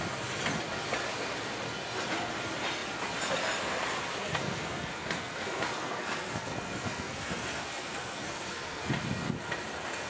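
Union Pacific freight train of boxcars rolling past: a steady rumble of steel wheels on rail with irregular clicks and clanks as the cars pass over the rail joints.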